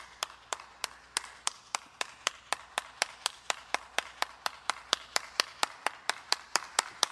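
One person clapping hands at a steady, even pace, about three to four claps a second.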